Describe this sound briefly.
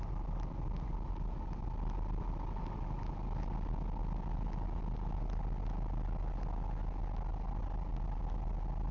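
Helicopter in flight heard from inside the cabin: a loud, steady drone of engine and rotors.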